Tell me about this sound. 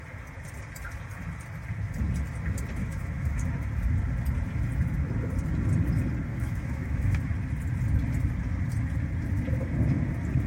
Soundscapes > Nature
An Intensifying Storm with Thunder, Rain and Birds (Somerset, England)
An intensifying storm recorded in Somerset, England on the morning of September 7th, 2025 using a Google Pixel 9a phone. I want to share them with you here.
birds, field-recording, lightning, nature, rain, storm, thunder, thunderstorm, weather